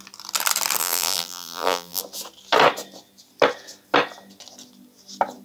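A large deck of oracle cards being shuffled by hand: a quick flurry of cards flicking against each other about half a second in, then a string of separate sharp taps as cards drop onto the pile, the loudest about two and a half seconds in.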